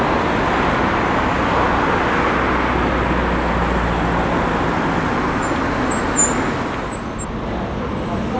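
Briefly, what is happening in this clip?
Diesel bus engine running and pulling away.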